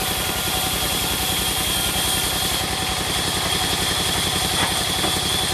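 Large sawmill band saw running steadily, with a rapid even low chugging from its drive and a constant high whine.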